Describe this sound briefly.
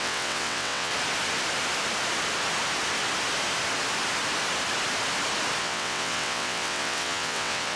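KARI's 7-tonne-class kerosene and liquid-oxygen rocket engine, the third-stage engine of the Korean Launch Vehicle, firing steadily in a long-duration hot-fire test. The exhaust makes a loud, unbroken hiss, mostly high-pitched with little low rumble, holding an even level throughout.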